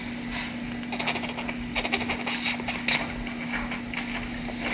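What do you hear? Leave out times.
A squirrel gnawing and tearing at a dry locust seed pod: quick, dry crackling and clicking.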